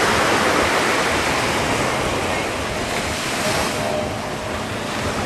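Small surf waves breaking and washing up a sandy beach: a steady rushing, with some wind buffeting the microphone.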